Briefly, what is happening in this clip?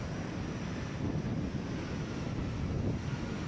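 Strong gusty wind buffeting the microphone in a typhoon, with the jet engines of a landing ANA Boeing 737 whining faintly underneath.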